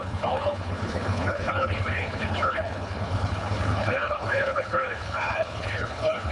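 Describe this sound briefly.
Diesel engine of a Peterbilt semi truck running under heavy load as it pulls a weight-transfer sled, a steady low drone throughout.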